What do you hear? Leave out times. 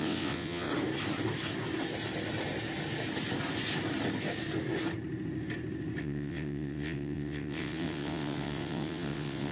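Pressure washer running, its jet hissing steadily against a forklift's metal body over the steady hum of the washer's motor and pump.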